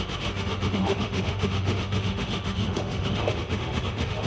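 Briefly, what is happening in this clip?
Nursing Rottweiler mother panting rapidly and steadily, each breath a short rasp.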